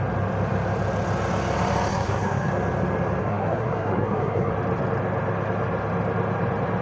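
TVS King auto-rickshaw cruising at a steady speed on smooth asphalt: an even engine hum with road and wind noise, heard from on board.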